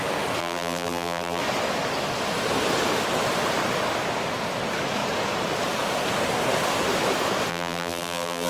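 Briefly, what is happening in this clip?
Katun river whitewater rushing and churning through the standing waves of a rapid, a steady rush of water heard close up.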